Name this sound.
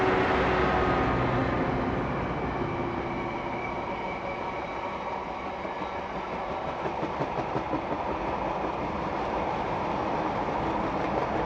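freight train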